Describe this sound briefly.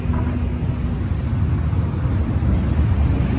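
Low rumble of a motor vehicle's engine, growing steadily louder.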